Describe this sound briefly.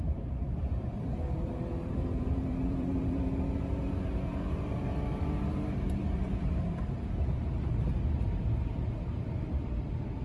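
Road noise from 33x12.50 Fuel Gripper MT mud-terrain tires on pavement, heard inside a pickup's cab at highway speed: a steady low rumble.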